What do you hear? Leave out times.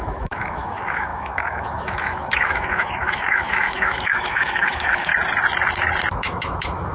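A small hand spice grinder is twisted over a glass bowl to grind saffron. It gives a run of fine rapid ticks.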